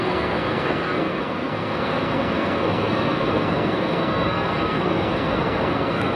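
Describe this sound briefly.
Boeing 747-400ERF freighter's jet engines running at taxi power.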